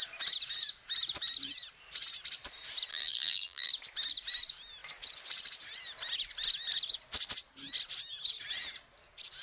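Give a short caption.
Sunbird lure recording: a dense, continuous chorus of high-pitched chirps and twitters, many calls overlapping, played to draw kolibri ninja and sepah raja sunbirds.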